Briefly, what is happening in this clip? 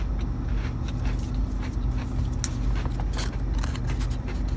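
Scattered soft crinkles and small ticks of fingers unfolding and straightening a small paper fortune-cookie slip, over a steady low hum.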